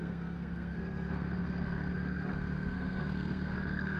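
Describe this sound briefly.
Small motorcycle's engine running steadily under way, heard from the pillion seat over wind and road noise.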